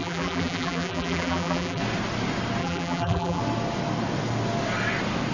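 Steady background din of a busy wholesale market: a constant rumble and hiss with no distinct events.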